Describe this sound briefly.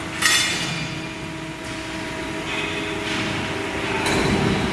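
Horizontal metal band saw running with a steady motor hum while its head swings round to a new cutting angle, with several sudden loud bursts of mechanical noise over the hum.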